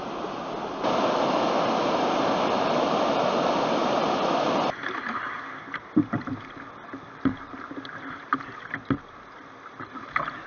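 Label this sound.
kayak paddling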